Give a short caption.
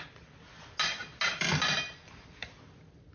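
Scattered clicks and clinks of a flat metal kebab skewer and a knife against a wooden cutting board and a plate as kidney pieces are threaded onto the skewer.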